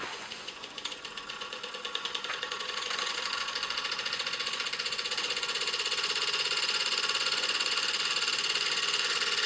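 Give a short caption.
Bing toy steam engine from about 1895, a vertical boiler driving an oscillating cylinder and flywheel, running at speed with a rapid, steady ticking chuff.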